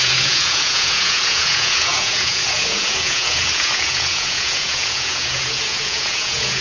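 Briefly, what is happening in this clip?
Hot oil sizzling steadily in a frying pan, with food frying in it.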